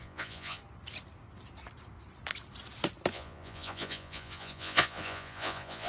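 Sharp clacks of a hard field hockey ball being struck by a stick and deflecting off the goalkeeper's gear during a rebound drill. A few scattered knocks come in the second half, two in quick succession and then the loudest one about five seconds in, over a steady low rumble.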